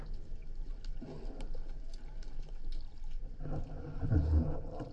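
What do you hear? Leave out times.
Water sloshing and bubbling around a submerged camera just below the surface, heard muffled underwater, rising and falling in waves with small scattered ticks.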